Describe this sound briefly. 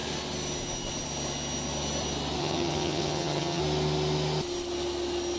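Table saw running steadily while a cabinet door panel is fed through the blade to trim off its excess width.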